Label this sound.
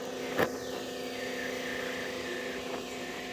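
machine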